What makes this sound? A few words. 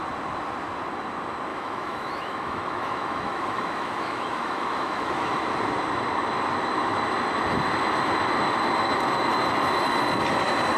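tram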